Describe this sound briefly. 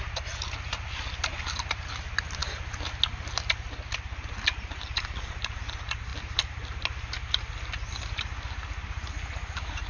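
Close-up eating of grilled sparrows.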